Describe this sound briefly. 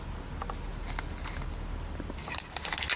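Thin clear plastic bag crinkling as it is handled and opened to free a small toy figure.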